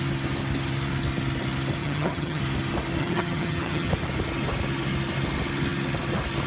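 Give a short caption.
Long-tail boat's engine running at a steady speed, a constant low drone that holds the same pitch throughout.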